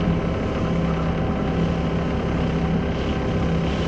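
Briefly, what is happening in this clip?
Trolleybus running, its electric traction equipment giving several thin whining tones that slowly drift in pitch over a steady low hum.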